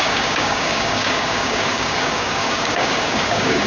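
A few light, irregular clicks over low room noise.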